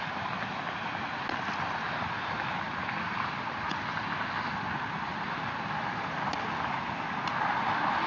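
A baseball smacking into a leather glove during a game of catch: two sharp, loud pops from catches near the microphone and a fainter one from a catch farther off. There is steady outdoor wind hiss underneath.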